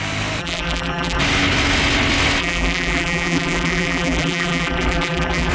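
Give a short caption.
Motorcycle engine running while riding, its pitch rising and falling as the throttle changes.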